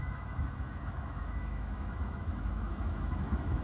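Low, distant rumble of an approaching LINT diesel multiple unit, growing slowly louder as it nears the station.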